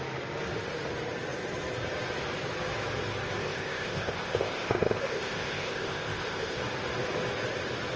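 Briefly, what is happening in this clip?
Steady background noise of a large shopping-mall concourse.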